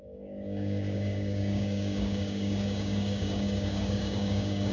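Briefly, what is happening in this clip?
Candy CS1292D3 front-loading washing machine turning its drum during the first rinse. After a single click.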